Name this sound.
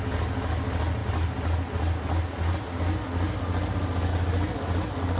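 engine exhaust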